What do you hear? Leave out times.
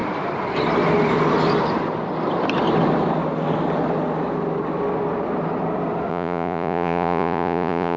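Go-kart engines running, their pitch slowly rising and falling as the karts speed up and slow down.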